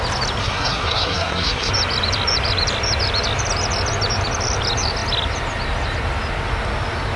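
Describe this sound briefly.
Steady low rumble and hiss of a Boeing 737-800's CFM56-7B jet engines at low power as the airliner lines up on the runway.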